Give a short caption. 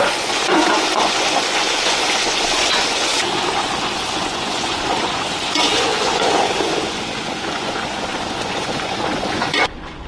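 Drumstick pods and spice masala sizzling in a large kadai with water just poured in, while a metal ladle stirs and knocks sharply against the pan a few times.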